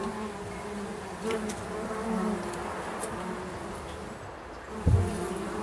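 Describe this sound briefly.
Bumblebees buzzing in flight around the entrance hole of a wooden bee box.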